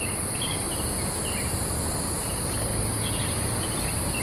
埔里鎮桃米里, Taiwan - In the parking lot
Birds singing, Chicken sounds, Dogs barking
Zoom H2n MS+XY
Puli Township, 桃米巷33-1號